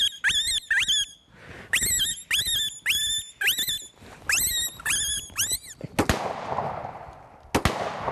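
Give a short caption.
A fox distress call giving runs of short, high, rising-and-falling squeals, four to seven in quick succession, again and again.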